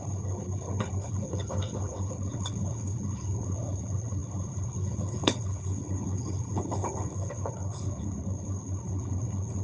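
A round steel cutter pressed through rolled dough on a steel plate, with a few light clicks and one sharper click about five seconds in. Under it are a steady low hum and a thin, even high-pitched trill.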